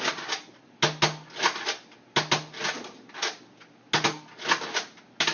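Nerf Rough Cut 2x4 pump-action dart blaster firing repeatedly. Sharp pops come mostly in close pairs as the trigger is pulled halfway and then the rest of the way, with lighter plastic clacks in between as the pump is worked back and forth.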